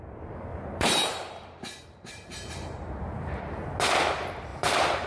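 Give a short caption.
Beretta 92 Inox 9mm pistol firing dozens of shots at a fast pace, in quick pairs and short strings with brief pauses between. Each shot rings briefly after the crack.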